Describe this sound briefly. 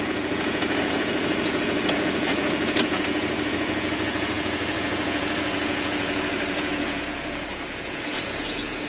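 John Deere tractor's diesel engine running, heard loud and close beside the engine compartment.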